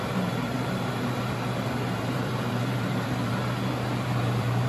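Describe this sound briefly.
Electric water pumps running steadily, a low motor hum under an even rushing noise.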